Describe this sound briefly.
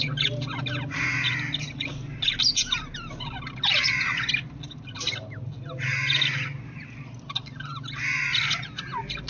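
Budgerigars chattering.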